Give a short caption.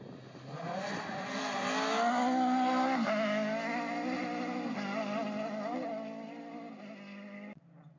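Rally cars driven flat out: engines revving high and dropping in steps through gear changes as each car comes up and passes. Three such runs are joined.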